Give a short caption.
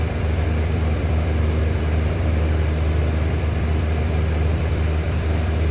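Lanson 200 mm exhaust fan running steadily with its cover removed: a steady low motor hum with several even tones above it and a hiss of moving air.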